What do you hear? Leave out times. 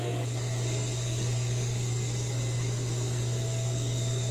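Steady low machine hum filling the room.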